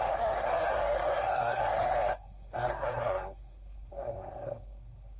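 Excalibur Phantom Force chess computer's motorized carriage under the board whirring as it drags the white knight from b1 to c3. It runs in one long stretch of about two and a half seconds, then two shorter, quieter bursts.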